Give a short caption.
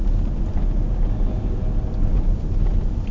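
Low, steady rumble of tyres and engine heard from inside a car driving at low speed.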